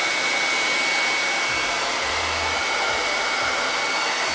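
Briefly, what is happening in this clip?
Handheld hair dryer switched on and running steadily, a rush of air with a thin steady whine, blowing over a stencilled board to dry the chalk paste.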